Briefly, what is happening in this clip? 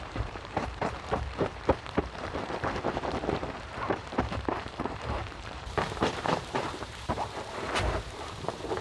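Rain falling, with many irregular drops pattering and thudding close by on a surface.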